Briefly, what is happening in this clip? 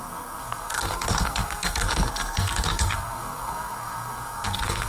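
Typing on a computer keyboard: two quick runs of keystrokes.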